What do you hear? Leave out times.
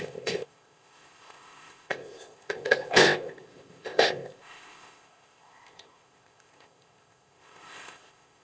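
Skewers of lamb shashlik and tomatoes sizzling over charcoal.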